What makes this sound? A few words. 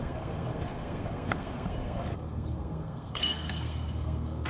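impact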